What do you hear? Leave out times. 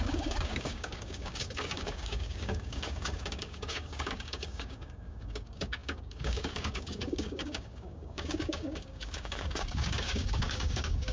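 Domestic pigeons cooing, repeated low wavering coos on and off, with scattered clicks and rustling throughout.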